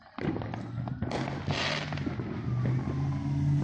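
Fireworks popping and crackling, with a short hissing burst about two seconds in. From about halfway a car engine runs and grows louder underneath.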